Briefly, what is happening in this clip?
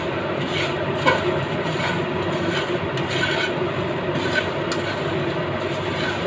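Dried chilies rustling and a slotted spatula scraping across a nonstick frying pan as the chilies are stirred while dry-roasting, in repeated strokes over a steady hiss.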